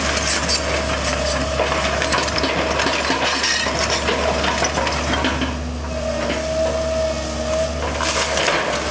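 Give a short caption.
An excavator tearing down a wood-frame house: timber crunching and splintering, with a few sharp cracks. Underneath runs a steady, wavering tone from the excavator's engine and hydraulics.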